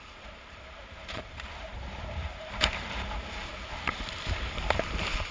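Whitewater rushing around a kayak as it runs a rapid, with several sudden splashes as water breaks over the bow, the loudest about three seconds in.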